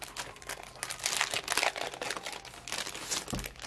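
Clear plastic packaging crinkling as a pack of paper is handled and unwrapped: a dense run of irregular crackles, loudest around the middle.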